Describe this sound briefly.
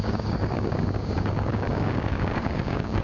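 Quadcopter drone's electric motors and propellers buzzing steadily.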